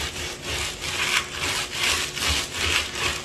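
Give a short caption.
Parchment paper rubbing and rustling as gloved hands roll a log of cookie dough on a plastic cutting board.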